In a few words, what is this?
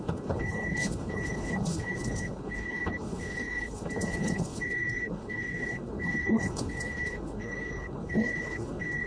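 car beeper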